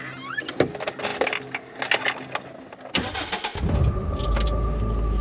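Car keys jangling and clicking at the ignition, then the car's engine starts about three seconds in and settles into a steady idle, heard from inside the car.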